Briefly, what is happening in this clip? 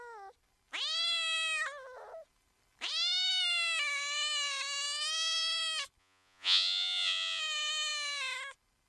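A cat meowing over and over.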